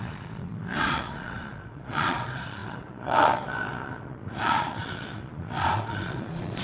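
Man breathing heavily and fast close to the microphone, about seven sharp breaths at an even pace, over a faint steady low hum.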